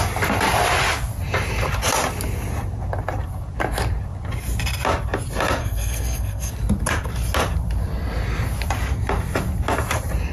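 Light clicks, taps and rustling from hands handling a CNC control box's circuit board, metal end panel and cables: about eight separate sharp clicks spread through, over a faint low hum.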